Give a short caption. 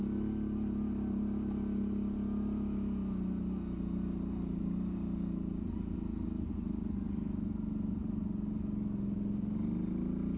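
CFMOTO CForce 1000 ATV's V-twin engine running while riding, its note dipping and rising again several times as the throttle eases off and opens back up.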